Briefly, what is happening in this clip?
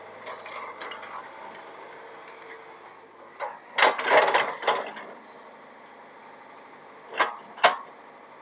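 Mini excavator working.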